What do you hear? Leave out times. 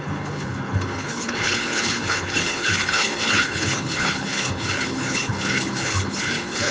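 Perforated metal spoon scraping around the inside of a nonstick kadai, spreading oil over the pan.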